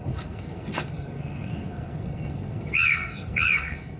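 A bird calling twice near the end: two loud calls about half a second apart, each rising and then falling in pitch.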